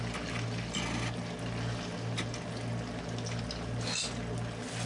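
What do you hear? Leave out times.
Marinated whole chicken shallow-frying in hot oil in a pan: a steady sizzle with a few sharp crackles and pops scattered through it.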